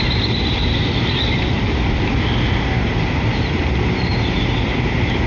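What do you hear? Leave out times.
Outdoor bush ambience with wild birds calling over a steady high-pitched chorus and low background rumble.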